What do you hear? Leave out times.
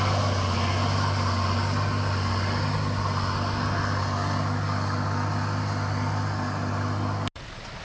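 Nissan Patrol's TD42 4.2-litre straight-six diesel engine running steadily.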